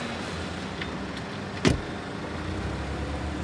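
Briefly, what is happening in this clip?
Car engine idling steadily.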